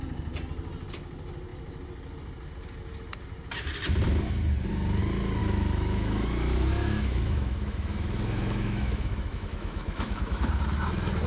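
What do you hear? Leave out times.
Motorcycle engine idling with a few light clicks.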